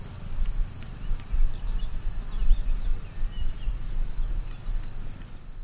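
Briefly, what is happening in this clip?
Crickets chirring: one steady, high-pitched trill that does not break, over a low uneven rumble.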